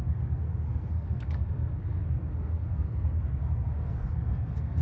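Vehicle engine idling with a steady low rumble, with a few faint clicks about one and a half seconds in and near the end.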